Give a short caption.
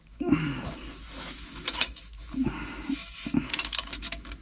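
An oil filter being unscrewed by hand from a 2016 Honda CR-V's engine: scattered clicks, scrapes and handling noises of the gloved hand and the filter.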